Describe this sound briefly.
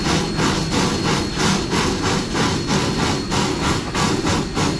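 Rio Grande Southern No. 20, an 1899 4-6-0 ten-wheeler steam locomotive, pulling away with its train.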